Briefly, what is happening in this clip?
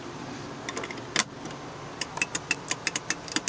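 Bennett trim tab rocker switch being pressed over and over.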